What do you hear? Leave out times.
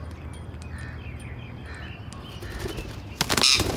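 Wild birds chirping and calling, short scattered notes throughout.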